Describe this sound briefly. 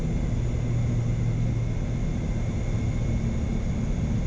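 Cockpit noise of a twin-turboprop ATR airliner climbing after takeoff: a loud, steady drone of the propellers and engines.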